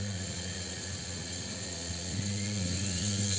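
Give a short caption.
Washing machine motor fed through a rotary dimmer used as a speed control: a steady electrical hum while the knob is turned up slowly.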